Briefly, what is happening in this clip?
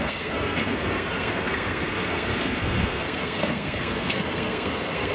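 JR Freight container train's flat wagons rolling past: a steady rumble of wheels on the rails.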